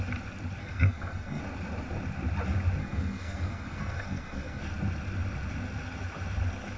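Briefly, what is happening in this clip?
Wind buffeting a small action-camera microphone over water rushing along the hull of a sailboat under sail, a steady low rumble and hiss.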